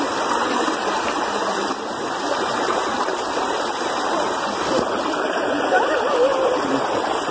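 Shallow stream running over rocks: a steady rush of water.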